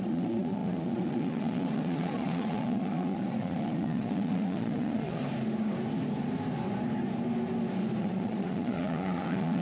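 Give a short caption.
A field of non-wing sprint car engines running at racing speed on a dirt oval, heard from beside the track as one loud, continuous, steady engine sound that overloads the microphone.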